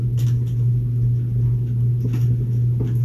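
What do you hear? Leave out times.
Steady low hum throughout, with faint, scattered clicks and taps of small parts and tools being handled as the wheels are taken off an RC crawler.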